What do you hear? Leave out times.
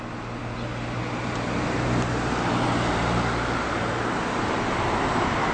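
Road traffic on a street.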